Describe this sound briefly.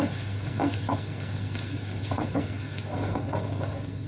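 Spatula stirring and scraping a thick masala paste around a non-stick frying pan.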